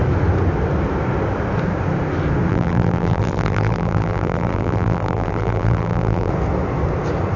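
Jet engines of a Boeing airliner running after start-up, heard as a steady low rumble.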